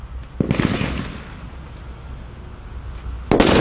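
Brothers Pyrotechnics Speed Trap 13-shot 350 g cake firing. A cluster of sharp bangs comes about half a second in, then a louder cluster near the end, and each trails off in echo.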